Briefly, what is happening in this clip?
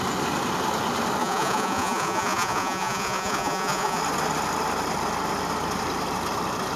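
Tractor engine running under load as its front-mounted reaper cuts standing sorghum stalks.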